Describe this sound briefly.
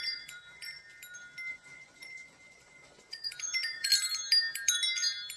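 Wind chimes ringing, in four bursts of many quick, overlapping strikes, with single tones dying away in the lulls between them.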